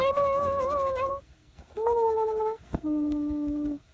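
A young girl's voice singing three held wordless notes, each lower than the one before; the pitch of each note stays almost level, the first wavering slightly.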